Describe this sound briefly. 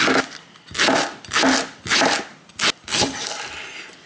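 A kitchen knife slices a leek on a bamboo cutting board.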